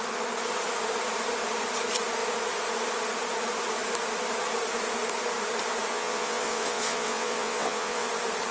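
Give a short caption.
A colony of honeybees, its comb lifted out and handled, buzzing steadily in a dense hum, with a few light clicks scattered through.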